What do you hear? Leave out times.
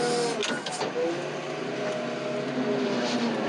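Heavy hydraulic machine's engine running under load, its pitch sagging and rising several times as the boom and swing are worked.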